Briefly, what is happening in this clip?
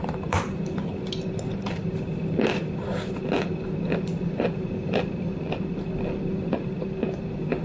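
Close-up crunching and chewing of a white chunk of 'Vasilpolye zefirka' edible chalk.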